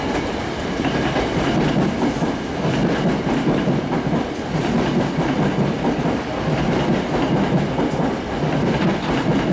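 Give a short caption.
Hankyu 1000-series electric commuter train passing close by, with the steady rumble and clickety-clack of its wheels over rail joints.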